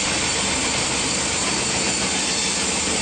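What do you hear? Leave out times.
Vertical band sawmill's blade cutting lengthwise through a meranti log: a loud, steady, high hiss over the machine's running.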